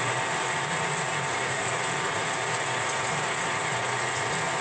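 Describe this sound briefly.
Aquarium aeration running steadily: a motor hum with the fizz of a fine stream of air bubbles rising through the tank water.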